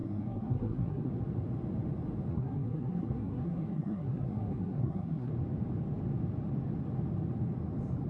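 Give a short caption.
Jet airliner cabin noise in cruise flight: a steady, deep rush of engine and airflow noise that does not change, with a faint steady tone above it.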